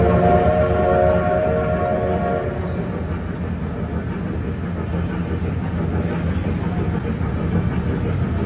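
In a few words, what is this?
train whistle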